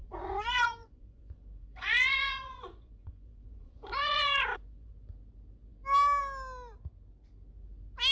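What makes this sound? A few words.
cat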